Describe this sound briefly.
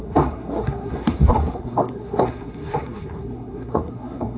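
Hand stirring of a thick, fluffy whipped-topping dip in a large glass mixing bowl.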